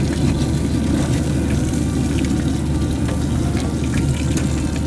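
Split lobsters sizzling on a hot wood pellet grill's grate as they are turned over with metal tongs, with scattered faint crackles over a steady low rumble.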